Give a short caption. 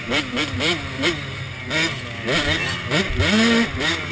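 KTM SX 105 two-stroke motocross engine revving hard and shifting as it is ridden around a dirt track. Its pitch climbs and drops repeatedly as the throttle opens and closes.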